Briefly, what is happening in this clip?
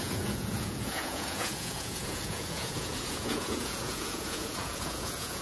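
Pressure washer jet spraying water against a mud-caked tractor's wheel and engine bay, a steady hiss of spray.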